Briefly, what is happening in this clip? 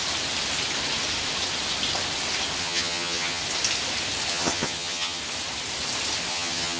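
Heavy downpour of rain falling steadily.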